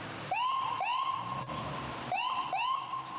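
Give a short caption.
Fire engine leaving the station: a steady traffic hum.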